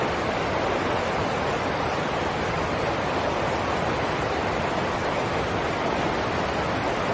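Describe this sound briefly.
Shallow rocky stream rushing over a small cascade and rapids: a steady, even rush of water.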